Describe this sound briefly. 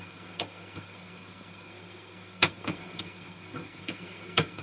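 A lock pick working the standard pin tumblers of a brass Securit euro cylinder lock held under a tension wrench. It makes sparse, irregular small metallic clicks.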